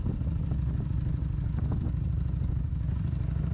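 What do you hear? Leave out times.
Motorcycle engine running steadily on the road, with wind buffeting the microphone in short gusts.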